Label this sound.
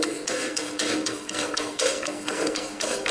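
screwdriver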